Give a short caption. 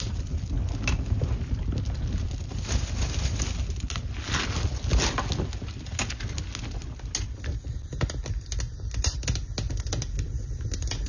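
Small campfire of dry grass and twigs crackling: irregular sharp snaps and pops.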